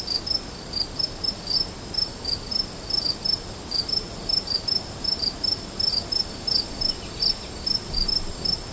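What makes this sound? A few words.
cricket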